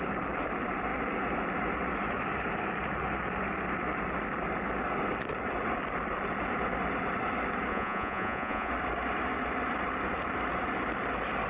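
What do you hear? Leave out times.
Steady rush of wind and road noise from travelling downhill at about 50 km/h, unchanging throughout.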